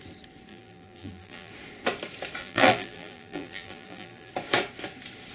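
Card-and-plastic blister packaging of a pair of chainsaw files handled in the hands: light rustling with a few sharp clicks and crinkles, busier near the end.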